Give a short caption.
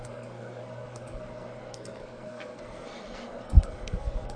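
Sparse computer mouse and keyboard clicks as mesh vertices are selected and faces filled.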